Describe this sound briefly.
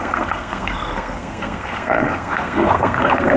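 Wild boar grunting as it roots through crusted snow: irregular short sounds.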